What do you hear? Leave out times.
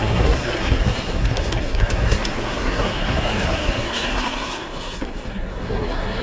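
Mountain bike descending a downhill trail: wind rushing over the camera microphone and tyres rumbling over the ground, with scattered clicks and rattles from the bike and loose stones.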